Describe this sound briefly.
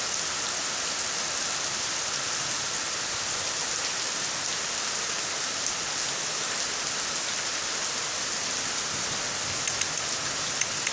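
Steady heavy rain falling, with a few sharp drip ticks and two brief low rumbles.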